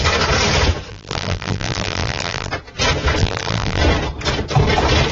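Small cellophane packets of nail charms rustling and being handled in a search, with irregular crinkles and light knocks.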